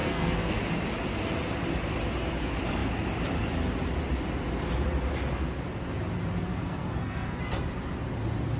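Steady road traffic noise: vehicle engines running with a low hum that swells and eases a little.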